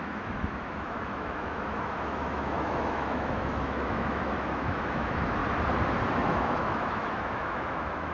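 River water rushing over shallow rapids, a steady hiss that swells a little about six seconds in.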